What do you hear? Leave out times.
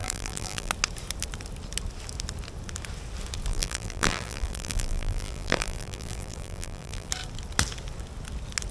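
Wood campfire crackling: irregular sharp pops and snaps over a low steady background.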